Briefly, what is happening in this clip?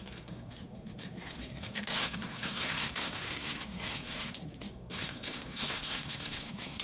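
Plastic and paper packaging crinkling and rustling in irregular bursts as accessories are unwrapped, with a few sharp knocks in between.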